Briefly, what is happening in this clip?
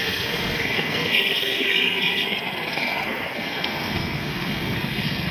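Road traffic crossing a bridge: motorcycles and other vehicles running past.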